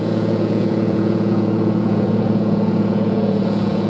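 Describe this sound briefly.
De Havilland Beaver floatplane's radial engine and propeller at full power on its takeoff run across the water.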